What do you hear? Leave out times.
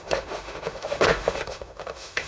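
Cardboard packaging being handled: the tabs pulled and the inner box slid out of its sleeve.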